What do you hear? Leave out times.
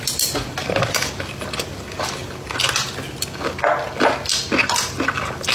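A person eating, close-miked: irregular chewing and biting with wet mouth smacks, many short sharp clicks following one another unevenly.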